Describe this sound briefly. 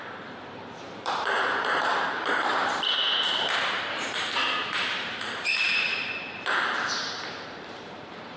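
Table tennis rallies: quick, sharp ticks of the ball striking paddles and the table, some leaving a short ringing ping.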